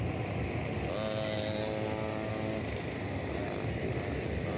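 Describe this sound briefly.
Small engines of mini ATVs and mini dirt bikes running in a steady drone.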